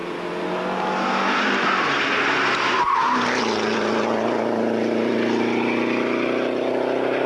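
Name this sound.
rally car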